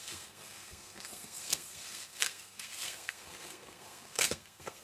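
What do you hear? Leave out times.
Soft rustling of a baby's cotton clothes and nappy being handled and fastened, with a few sharp clicks or crinkles.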